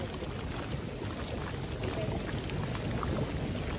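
Hot tub with its jets running, the water churning and bubbling in a steady, deep wash of noise.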